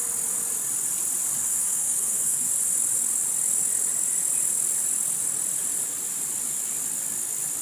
Eisenacher Straße, Ehrenberg/Seiferts (Rhön) - Rhönschafhotel.Schäferwagen
Ehrenberg, Germany, 25 July 2013, ~15:00